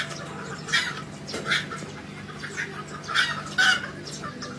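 A chicken clucking, a series of short clucks spread over a few seconds.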